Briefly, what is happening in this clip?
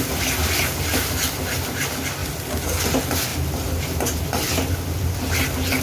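Metal spatula scraping and stirring onion-garlic-ginger paste that sizzles in hot oil in a stainless steel pan, in quick repeated strokes. The paste is being fried until it browns and releases its oil.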